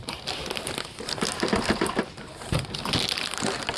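Plastic wrap crinkling and cardboard scraping as a plastic-wrapped box is pulled up out of a cardboard carton: an uneven run of crackles and rustles.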